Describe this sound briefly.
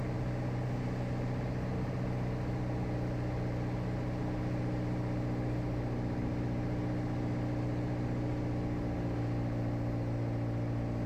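Single-engine piston aircraft heard from the cockpit: the engine drones steadily at approach power.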